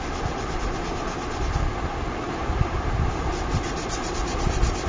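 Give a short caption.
A kneadable eraser rubbed back and forth over pencil marks on sketchbook paper, over a steady low background rumble.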